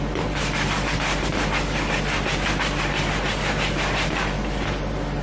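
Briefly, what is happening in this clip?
Hands rounding balls of bread dough on a wooden table.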